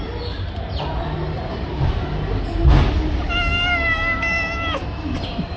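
Tabby cat meowing once: one long, steady call lasting about a second and a half, a little after the middle. Just before it, at about three seconds in, comes a sharp thump, the loudest sound.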